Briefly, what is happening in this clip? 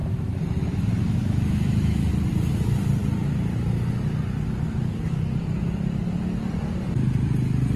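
Road traffic of cars and motor scooters passing and idling, with engines running steadily.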